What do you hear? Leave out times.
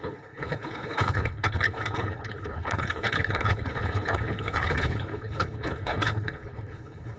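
Race vehicle's engine running at low speed while it rolls through the pits, picked up close by an onboard camera.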